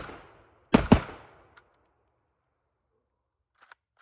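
JTS-12 AK-pattern semi-automatic 12-gauge shotgun with a binary trigger firing two quick pairs of shots about a second apart: each pair is one shot on the trigger pull and one on the release, each ringing out and fading. About three seconds later come a few light clicks as the emptied gun is handled.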